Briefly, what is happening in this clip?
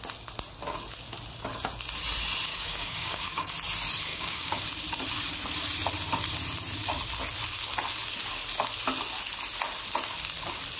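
Dal, dried red chillies, curry leaves and onions sizzling in hot oil in an aluminium kadai, with a spoon stirring and clicking against the pan.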